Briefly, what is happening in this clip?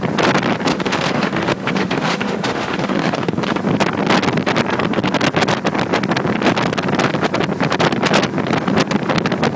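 Zodiac's outboard engine running at speed with a steady low hum, under heavy wind buffeting on the microphone and rushing water.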